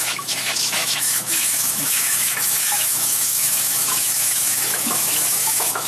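Water from a garden hose spraying and splashing, switched on abruptly, as a freshly skinned rattlesnake is rinsed off under it.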